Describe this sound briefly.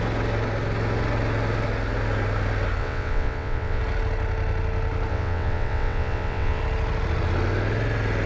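BMW GS adventure motorcycle engine running steadily at low revs while the bike rolls slowly, with a faint steady whine above the low engine hum.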